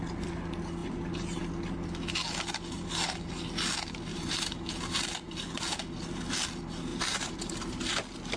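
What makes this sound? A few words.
ice crunching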